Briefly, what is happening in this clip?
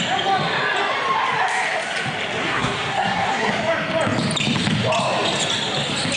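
Game sound in a large gym: many voices from players and spectators talking and calling out, echoing in the hall, with a basketball being dribbled on the hardwood floor.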